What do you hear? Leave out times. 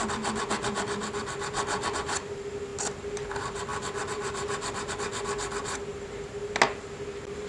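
Needle file scraping along the die-cast metal body of a Matchbox Ferrari Testarossa in four bouts of quick strokes, with short pauses between. A few sharp clicks.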